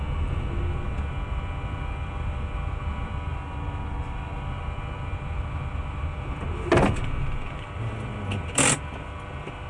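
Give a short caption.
Car engine and road drone heard from inside the car through a dashcam.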